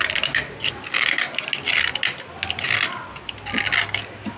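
Metal blade scraping a slate pencil, shaving it to powder: short dry scratching strokes in quick clusters, about one a second, with small sharp clicks, dying away near the end.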